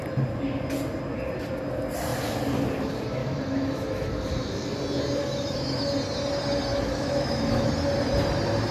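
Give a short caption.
Baltimore Metro subway train pulling out of the station.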